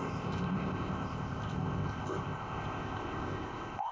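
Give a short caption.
Fire apparatus leaving on a call.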